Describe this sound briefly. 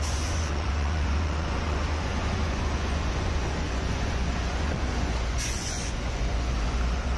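Truck's diesel engine running with a steady low rumble, with four short hisses cutting through it.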